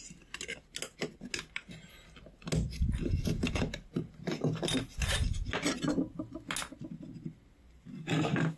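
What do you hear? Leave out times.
Small metal scraper working over the metal frame and wood of an old slide-projector slide holder in short, irregular scraping strokes, with clicks of metal on wood between them.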